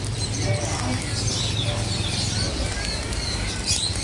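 Scattered chirps of small birds over a steady low hum.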